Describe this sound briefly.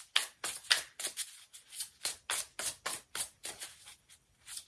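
Deck of Sacred Creators Oracle cards being shuffled by hand.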